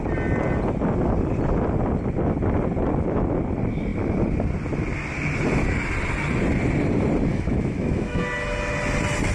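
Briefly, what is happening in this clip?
Road and wind noise from a vehicle driving along a town street.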